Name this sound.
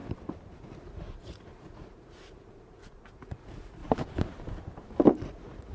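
beehive frame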